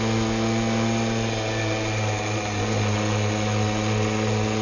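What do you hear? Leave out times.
Jawa Babetta moped's single-cylinder two-stroke engine running steadily under way, heard from the handlebars.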